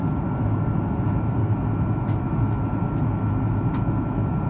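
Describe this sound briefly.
Airbus A330-300 in flight, heard inside the cabin at a window seat beside its Rolls-Royce Trent 700 turbofan engine: a steady low drone and rush of airflow with a thin, steady high whine over it.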